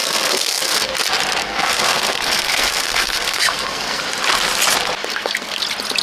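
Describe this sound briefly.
A plastic food bag crinkles as it is torn open and handled.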